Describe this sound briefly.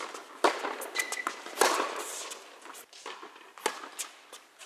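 Tennis ball struck back and forth in a baseline rally.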